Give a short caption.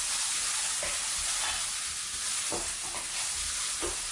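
Diced onion sizzling in butter and olive oil in a stainless steel frying pan: a steady hiss.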